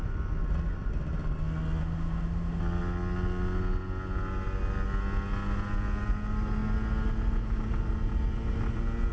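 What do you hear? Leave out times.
Kawasaki Ninja RR 150's single-cylinder two-stroke engine running through an Eighty Racing aftermarket exhaust.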